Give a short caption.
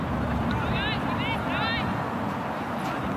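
Short, high-pitched shouts and calls from players and spectators on the field, coming at irregular moments, over a steady low rumble.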